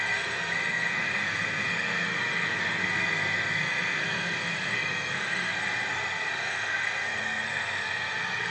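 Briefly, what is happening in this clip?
FANUC Robodrill T21iD vertical machining centre running, its spindle turning at about 4,000 rpm: a steady high whine over a low hum.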